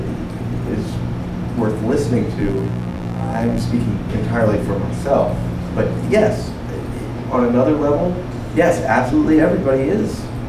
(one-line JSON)
{"title": "neoscenes: Neighborhood Public Radio talk", "date": "2007-05-01 21:52:00", "latitude": "37.34", "longitude": "-121.88", "altitude": "25", "timezone": "US/Pacific"}